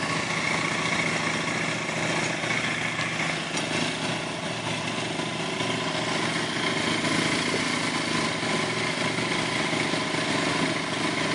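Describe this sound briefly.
Motor vehicle engine idling steadily, with no revving.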